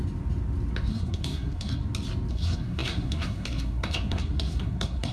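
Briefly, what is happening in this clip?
A small measuring spoon scraping and clicking against the inside of a plastic mixing bowl as egg mixture is scooped out. It makes an irregular series of short scrapes and taps over a steady low room hum.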